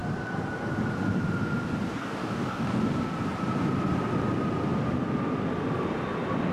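Boeing 777-300ER's GE90 jet engines on a landing arrival: a loud rumble with a high whine above it that slowly falls in pitch while the rumble grows louder.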